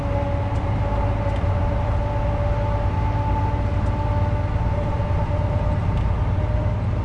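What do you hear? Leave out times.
Truck driving along at a steady speed: a constant low engine and road rumble, with a faint whine that drifts slightly in pitch.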